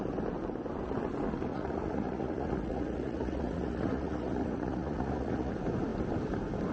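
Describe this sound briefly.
Bellagio fountain water jets spraying.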